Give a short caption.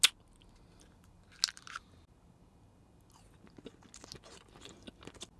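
Close-miked mouth chewing and biting a piece of candy.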